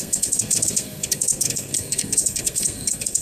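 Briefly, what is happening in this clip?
A hummingbird's rapid, high buzzing rattle of clicks, which the uploader says comes from its vibrating tail feathers. Later the same buzz comes again slowed to half speed, lower in pitch and longer.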